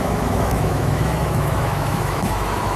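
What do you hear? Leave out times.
A few light clicks and taps of a small plastic toy capsule being handled on a table, over a steady low background rumble.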